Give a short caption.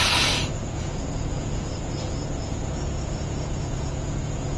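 A woman taking slow, deep breaths in a paced breathing exercise.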